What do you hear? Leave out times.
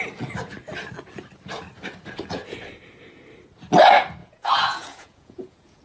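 A dog barking in short bursts, answered each time by a talking hamster plush toy that plays the barks back in a higher, squeaky voice.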